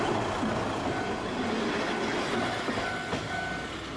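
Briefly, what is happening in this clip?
Kominato Railway KiHa 200 diesel railcar passing close and pulling away.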